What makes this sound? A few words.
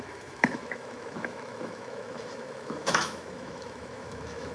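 phone handling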